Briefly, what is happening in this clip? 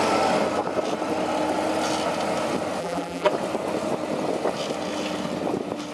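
Fendt 936 Vario tractor's six-cylinder diesel engine running steadily under load while pulling an eight-furrow reversible plough through the soil.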